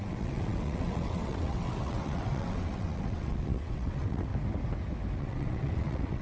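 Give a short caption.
A car driving at speed.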